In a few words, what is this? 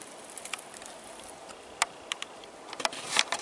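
crackling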